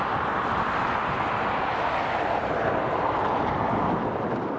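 Jet airliner engine noise: a loud, steady rush that swells slightly through the middle.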